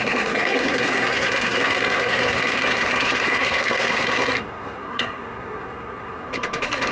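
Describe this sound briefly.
A woodworking power tool cutting or sanding wood: a fast, even rattle over a steady motor hum.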